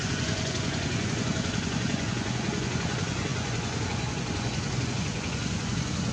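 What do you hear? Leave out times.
Steady low background rumble outdoors, with no distinct events.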